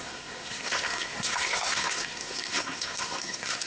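Water splashing and sloshing as a small hooked fish is pulled through the surface on a spinning rod and lifted out: irregular short splashes starting about a second in and lasting about three seconds.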